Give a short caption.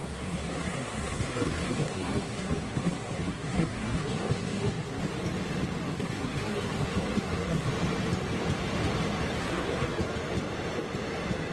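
Long passenger train's coaches rolling past at close range: a steady loud rumble with the wheels clattering over the rail joints.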